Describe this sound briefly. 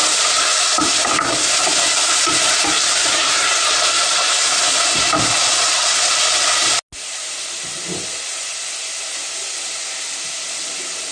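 Chopped onion sizzling in oil in a pot, stirred with a wooden spoon that knocks against the pot now and then.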